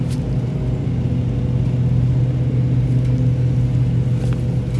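An engine running steadily, a low even hum, with two faint clicks, one about half a second in and one near the end.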